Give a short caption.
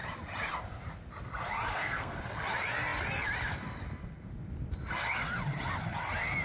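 Maverick Quantum R Flux 1/8-scale RC car's 4S brushless motor whining in several short bursts, its pitch rising and falling as the throttle is applied and let off, with tyre hiss on rough concrete.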